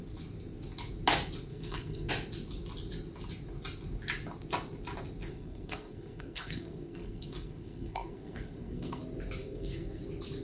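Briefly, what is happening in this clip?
A dog eating: faint, irregular wet clicks and smacks of its mouth on the food.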